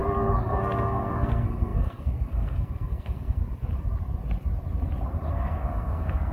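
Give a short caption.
Outdoor street ambience: a steady low rumble.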